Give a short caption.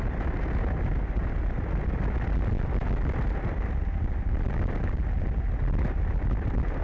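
Strong wind buffeting an outdoor microphone at sea: a loud, unbroken rumbling noise with no separate events.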